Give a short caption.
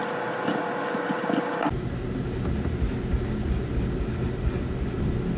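Pen writing on paper, faint scratching strokes.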